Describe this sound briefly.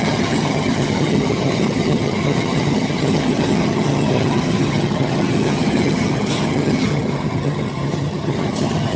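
Freight train of intermodal wagons passing fast: a loud, dense rumble of wagon wheels on the rails with scattered sharp clacks.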